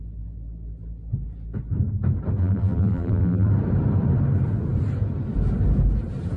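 A vehicle engine hums low and steady for about two seconds. Then comes a low, rumbling rush as a thick slab of snow slides off a roof, loudest in the second half.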